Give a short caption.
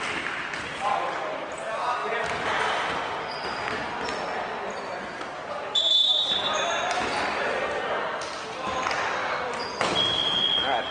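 Dodgeball play in a sports hall: players shouting and calling to each other while the balls thud off bodies and bounce on the wooden court, with the hall's echo.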